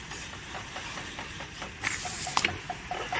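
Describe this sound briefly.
Automatic wrap-around labeling machine running: steady conveyor and drive-motor noise with a thin high whine.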